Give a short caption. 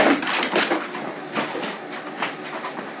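A treadmill running under a walker's footfalls while a German Shepherd moves about on its rear end, giving irregular knocks and clatters.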